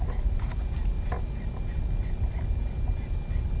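Low, steady rumble of water and wind noise on the camera's microphone, with a few faint knocks.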